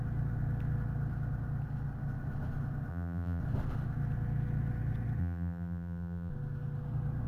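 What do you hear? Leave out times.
Mercedes-Benz Citaro city bus's rear-mounted engine idling at a standstill, a loud steady low hum.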